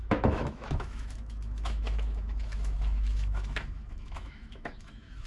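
A few sharp clicks and knocks with light rustling: a measuring rule, pencil and plywood boards being handled on cardboard while wall positions are marked out, over a steady low rumble.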